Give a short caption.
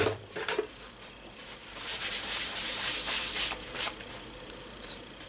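Paper towel rubbing dry over painted coasters.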